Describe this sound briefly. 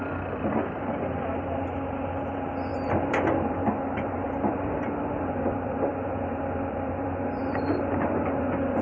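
Hyundai R220-9SH hydraulic excavator's diesel engine running steadily under load as it digs, with three louder knocks from the bucket working the soil.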